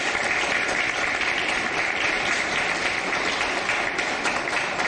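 Audience applauding: steady, dense clapping from a seated crowd.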